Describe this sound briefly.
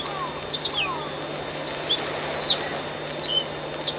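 Black-faced bunting singing.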